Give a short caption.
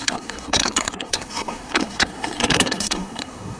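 Wooden-framed glass magic lantern slides being handled and shifted against one another: irregular clicks, taps and clatter of wood and glass, coming in clusters.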